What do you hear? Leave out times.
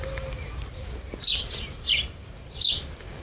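Small birds chirping over and over.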